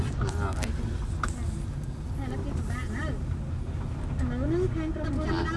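Steady low rumble of a car moving slowly, heard from inside the cabin, with voices talking faintly over it.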